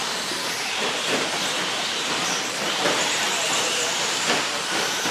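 Electric RC short-course trucks with 13.5-turn brushless motors racing on a dirt track. The motors whine, the tyres hiss, and there are a few knocks from the trucks landing or hitting the track.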